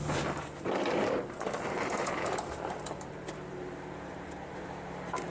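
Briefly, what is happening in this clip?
A steel lawn-tractor mower deck being lifted and tipped up onto its edge, scraping and clattering against the ground.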